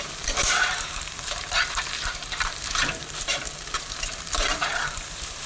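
Metal spoon stirring creamy orzo pasta in a nonstick skillet on a gas stove: irregular wet scrapes and clicks of the spoon against the pan, with a soft sizzle underneath. One sharper clack about half a second in.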